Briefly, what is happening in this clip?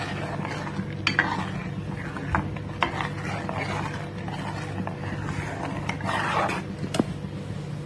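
A metal ladle stirring thick ragi-and-milk porridge in a metal pan, with irregular clinks and scrapes against the pan's sides and bottom. It is being stirred steadily so that the added jaggery dissolves and the porridge doesn't lump at the bottom.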